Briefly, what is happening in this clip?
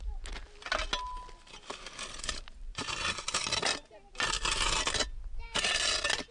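A plastic shovel scraping and digging through campfire ash and coals to uncover a damper baked in them.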